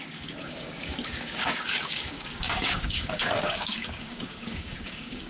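Water running and splashing as a snakehead fish is washed by hand on a wet concrete floor, with a few sharper splashes in the middle.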